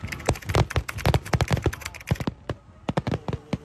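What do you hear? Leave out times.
Fireworks display: aerial shells bursting one after another.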